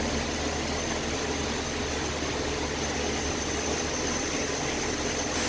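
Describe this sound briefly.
Refrigeration unit of a Kia Bongo III refrigerator truck running, a steady mechanical drone with a low hum and a fan hiss, heard from inside the insulated cargo box.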